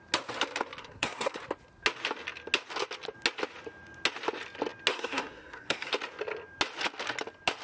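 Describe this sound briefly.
Plastic toy cash register being smashed again and again on concrete pavement.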